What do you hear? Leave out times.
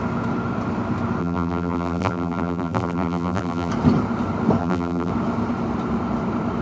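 A vehicle engine idling with a steady hum, with a few faint ticks.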